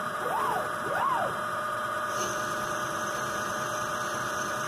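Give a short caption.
Homemade CNC lathe turning an aluminium ball. The spindle runs steadily, and the tool takes repeated cutting passes that each add a hiss of cutting noise.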